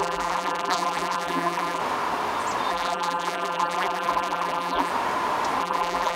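Sparrows giving brief, high chirps, scattered irregularly throughout, over a faint steady hiss.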